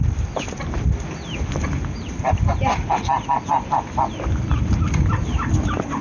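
Chickens clucking: a quick run of about eight short clucks, roughly four a second, starting about two and a half seconds in.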